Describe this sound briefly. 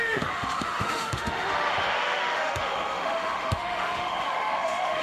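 Live basketball game sound on a hardwood court: a ball bouncing, shoes squeaking in many short chirps, and scattered voices of players and a small crowd.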